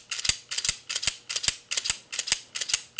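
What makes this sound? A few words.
clicking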